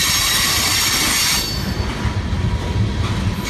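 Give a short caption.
Freight train of tank cars rolling past: a steady low rumble of steel wheels on rail with a few knocks.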